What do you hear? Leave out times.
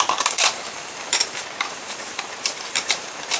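Irregular small clicks and taps of a screwdriver and hard plastic as a toy radio-controlled car's body screws are undone and its plastic shell is taken off the chassis.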